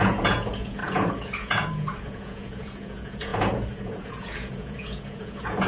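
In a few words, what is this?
stirring utensils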